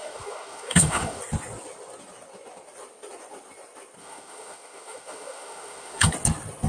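Sharp knocks: a loud one about half a second in with a smaller one half a second later, then a quick run of three near the end, over a faint steady hiss with a thin high whine.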